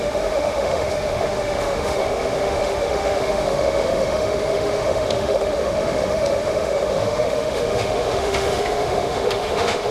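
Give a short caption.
A starch-coated mullet fillet deep-frying in a wok of hot oil: a steady sizzle over the constant roar of a commercial kitchen stove.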